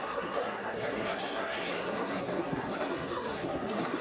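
Crowd chatter: many people talking over one another, no single voice standing out.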